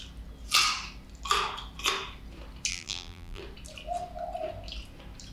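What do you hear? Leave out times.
Close-up crisp biting and wet chewing of slices of green mango.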